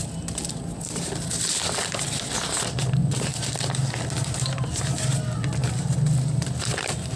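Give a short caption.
Paper and packing tape being torn and crumpled by hand as a firecracker's wrapping is stripped off, in a series of short, irregular rips, over a low steady hum.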